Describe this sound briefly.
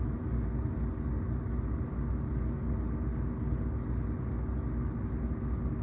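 Steady low hum and rumble, even throughout.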